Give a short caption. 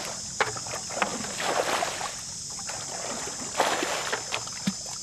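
A plastic bucket bailing muddy water out of a shallow rice-field pool.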